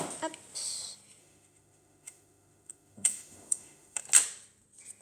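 Sticky tape pulled off its roll in short rasping strips: a brief one about a second in, then two sharper pulls later, with small clicks of the roll being handled.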